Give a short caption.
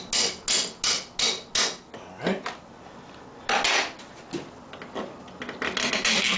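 Steel wrench working nuts on the alternator's threaded studs.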